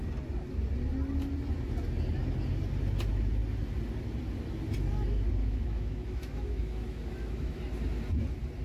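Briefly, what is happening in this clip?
A bus under way, heard from inside the passenger cabin: a steady low engine and road rumble whose pitch rises and falls as it pulls away and changes gear.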